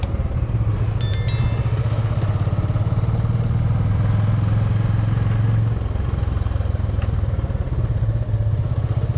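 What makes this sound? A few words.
motorcycle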